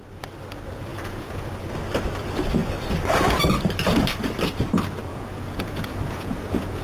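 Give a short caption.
Puppies play-fighting and scrambling on a blanket.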